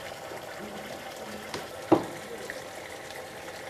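Liquid nitrogen boiling in a Thermos container around a submerged lemon as it freezes it, a faint even bubbling hiss. One sharp tick about two seconds in.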